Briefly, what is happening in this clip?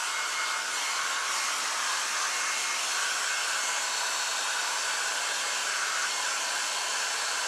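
Small handheld hair dryer blowing steadily on the damp fur of a squirrel mount, drying and fluffing the hair. An even, unbroken whoosh that holds the same level throughout.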